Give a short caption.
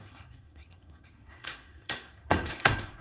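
Saddle seat leather being pressed and smoothed by hand over the saddle: a few short scuffs and rubbing sounds of leather against leather.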